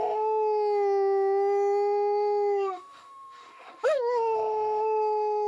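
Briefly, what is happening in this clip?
Rottweiler howling.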